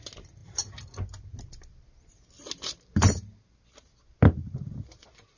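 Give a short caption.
Wooden cigar boxes handled on a cutting mat: a run of clicks, knocks and scrapes.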